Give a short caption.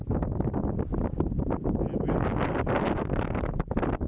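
Wind buffeting the camera's microphone.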